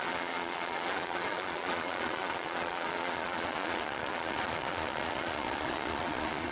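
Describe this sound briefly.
Class 31 diesel locomotive running past and pulling away.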